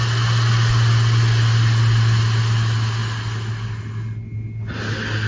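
Long, steady breath blown through a cupped fist into a hand-rolled tobacco cigarette, a soft hiss that fades out about three and a half seconds in, then a fainter breath near the end. This is sopla, blowing into the tobacco before smoking it.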